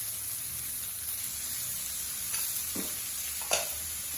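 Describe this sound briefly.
Diced radish frying in oil in a metal kadai on a lowered flame: a steady sizzle.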